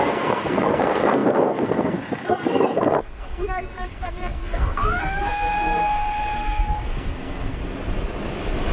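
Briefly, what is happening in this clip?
Off-road 4x4 engines running hard on a dirt hill course.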